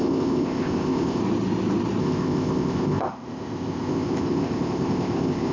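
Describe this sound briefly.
1984 Range Rover's V8 petrol engine idling steadily, heard at the exhaust tailpipe: it is running well after sitting unstarted for four years.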